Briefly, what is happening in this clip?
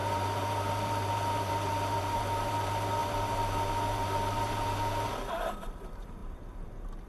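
Steady electrical hum of a small liquid-circulation pump and ultrasonic equipment running.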